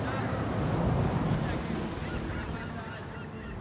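Outdoor ambience at sea: wind and water noise with a low steady hum and a scatter of short, high calls over it, getting gradually quieter toward the end.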